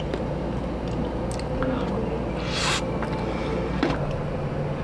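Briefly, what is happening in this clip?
Someone eating: chewing and biting noises with small scattered clicks, over a steady low hum.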